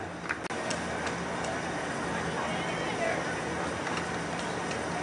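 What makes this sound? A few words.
whistle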